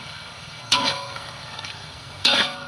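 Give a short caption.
Metal spoon striking and scraping a metal wok while turning fried chicken in bubbling sauce.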